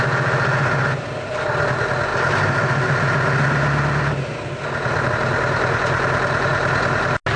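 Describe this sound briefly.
Scania 580 V8 truck engine running and pulling away, a deep pulsing engine note.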